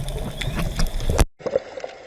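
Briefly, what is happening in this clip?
Scuba diver breathing through a regulator: a short hiss of inhalation.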